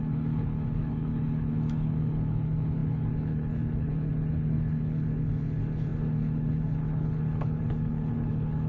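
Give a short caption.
Steady cabin drone of an Airbus A350 in flight, from its Rolls-Royce Trent XWB engines and the airflow over the fuselage, heard inside the cabin.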